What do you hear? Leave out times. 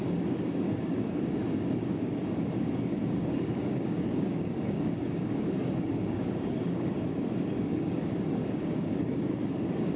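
Steady in-flight cabin noise inside an Embraer ERJ-195 jet airliner: an even, low rush from its turbofan engines and the air streaming past the fuselage, with a few faint ticks.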